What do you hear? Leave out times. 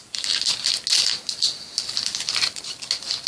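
Paper trading cards being handled.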